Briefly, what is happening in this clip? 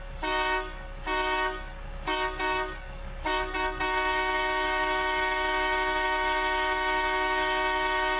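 Hough H80B wheel loader's air horn blowing loud in a string of short toots and long blasts.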